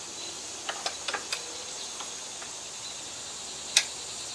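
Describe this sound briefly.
A handful of light, sharp metal clicks and taps as a U-joint cross and its bearing cap are worked into a driveshaft yoke clamped in a bench vise.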